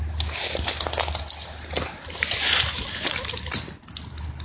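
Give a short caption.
A hen pecking and tearing at a frog among weeds.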